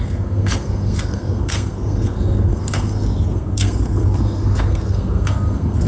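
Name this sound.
garden trowel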